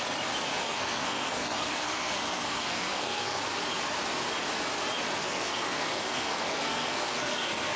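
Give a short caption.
Poultry slaughter line machinery running.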